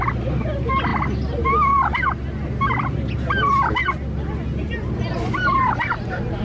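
Domestic turkey toms gobbling: about five short, warbling gobbles a second or two apart.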